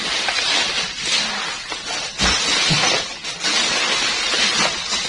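Black plastic bubble wrap rustling and crinkling as hands handle and unroll it, in uneven swells.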